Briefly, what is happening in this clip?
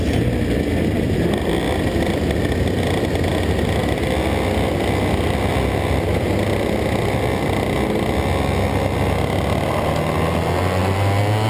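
125cc two-stroke TaG kart engine heard onboard, running at a steady low idle.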